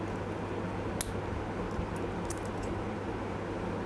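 A spring-loaded shield cutter snips at the metal shield can of a mobile phone circuit board: one sharp metallic click about a second in, then a few faint ticks. A steady hum runs underneath.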